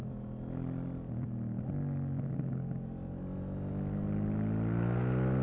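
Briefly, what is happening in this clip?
KTM 790 Duke's 799 cc parallel-twin engine revving hard and easing off through a run of bends: five rising pulls, each dropping away in pitch as the throttle closes, with steadier running between.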